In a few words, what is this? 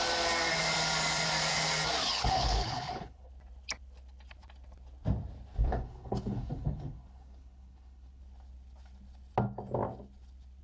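angle grinder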